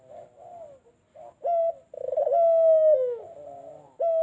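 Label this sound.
dove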